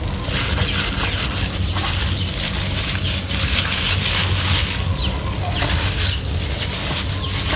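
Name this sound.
chicken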